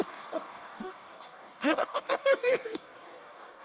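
A man laughing into a handheld microphone: a few short falling "ha" pulses at the start, then a louder burst of rapid laughter about two seconds in that stops about a second later.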